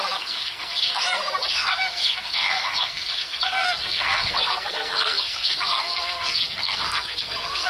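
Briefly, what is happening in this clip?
A flock of greater flamingos calling.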